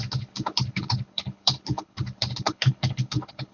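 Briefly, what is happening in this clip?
Computer keyboard being typed on, faint.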